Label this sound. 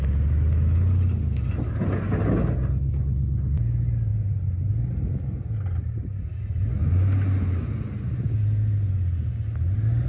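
truck engine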